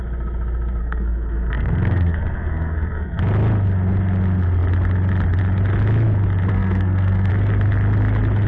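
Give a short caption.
ATV engine running under way at a steady pace.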